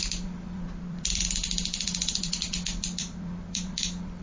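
Small ratcheting hand tool being twisted in the hands, giving runs of fast ratchet clicks. A short burst comes at the start, a longer run about a second in slows into separate clicks, and two lone clicks come near the end.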